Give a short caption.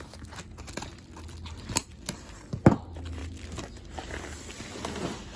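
Plastic bubble mailer crinkling and rustling as it is cut open with scissors and unpacked, with irregular sharp clicks and snips among the rustle.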